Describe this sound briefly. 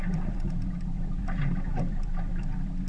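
Steady low drone of a boat motor running, with faint quick ticking over it.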